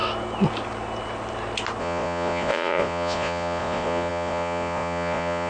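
Bicycle rolling to a stop on a forest path, with a few clicks and a short metallic clatter about three seconds in. Under it runs a steady hum of distant road-construction noise.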